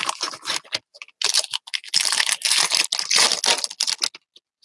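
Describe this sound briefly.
Foil trading-card pack wrappers crinkling and tearing as packs are ripped open and handled, in four bursts with short pauses between them.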